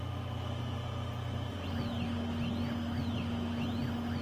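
Tormach PCNC 770 CNC mill running a program with a steady hum. About two seconds in, the axis motors start moving and a high whine begins that rises and falls in pitch over and over as the 3/8 end mill recuts a circular pocket.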